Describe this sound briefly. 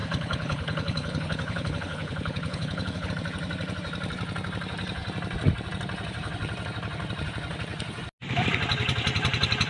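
Two-wheel hand tractor's single-cylinder diesel engine running steadily with a fast even pulse, under load while pulling a moldboard plow through wet paddy mud.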